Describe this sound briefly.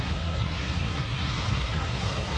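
Airbus A320-200 airliner's jet engines during the landing roll-out.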